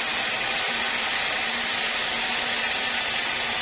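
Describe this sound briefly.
Band sawmill running, its vertical blade cutting lengthwise through a large hardwood log in a steady, unbroken hiss.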